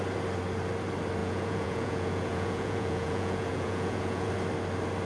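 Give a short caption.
John Deere 7800 tractor's six-cylinder turbodiesel engine running steadily, heard from inside the cab. A deep, unchanging drone carries a steady whine on top of it.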